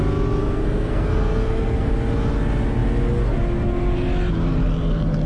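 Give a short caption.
Bolt-on Ford Mustang V8 with long-tube headers, cold air intake and E85 tune, heard from inside the cabin at full throttle: the engine climbs steadily in pitch, drops at an upshift and climbs again. The pulls are spliced.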